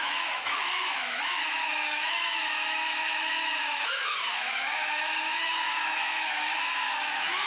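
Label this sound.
drone motors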